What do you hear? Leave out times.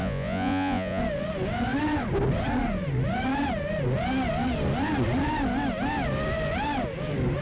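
FPV quadcopter's brushless motors and propellers whining, heard from the onboard camera, the pitch rising and falling quickly with each throttle change.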